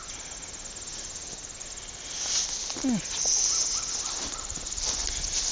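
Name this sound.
insects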